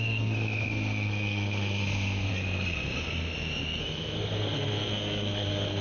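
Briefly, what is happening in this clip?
Motorcycle engine running at road speed, heard with wind noise from a helmet camera.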